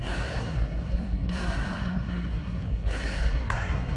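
A woman breathing hard and audibly from exertion, a few long breaths in and out over a steady low hum.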